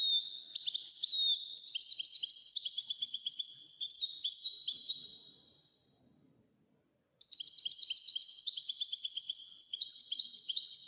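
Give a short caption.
Caged European goldfinch singing.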